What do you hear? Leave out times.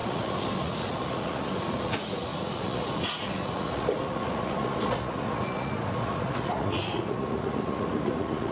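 Meitetsu 6800 series electric commuter train running, heard from inside the car: steady motor hum and wheel-on-rail noise.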